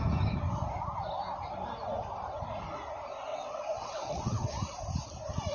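A siren yelping, its pitch sweeping rapidly up and down several times a second, over low wind and handling rumble on the microphone.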